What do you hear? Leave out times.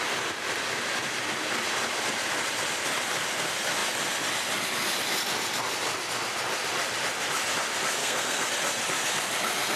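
Loaded coal train's hopper cars rolling steadily past, their steel wheels clacking over the rail joints.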